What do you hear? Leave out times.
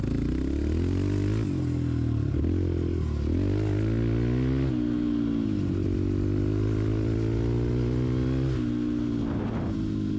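Kawasaki KLX 140R F dirt bike's air-cooled single-cylinder four-stroke engine running hard on a trail ride. Its pitch climbs and drops again and again as the throttle is opened and closed.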